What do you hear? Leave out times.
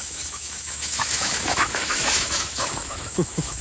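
Two Labrador puppies play-fighting in grass: scuffling and rustling.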